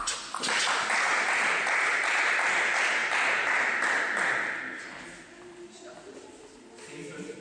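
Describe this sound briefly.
Table tennis rallies: the celluloid ball clicks sharply off bats and table in quick, irregular exchanges.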